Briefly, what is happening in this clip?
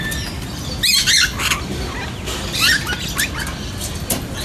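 Aviary birds calling in short, sharp squawks and chirps, some sweeping up or down in pitch. The calls come irregularly.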